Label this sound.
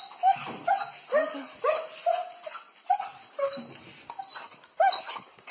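dog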